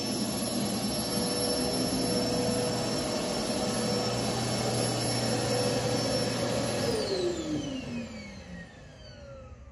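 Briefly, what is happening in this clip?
An electric motor-driven machine runs with a steady whine over a rush of air.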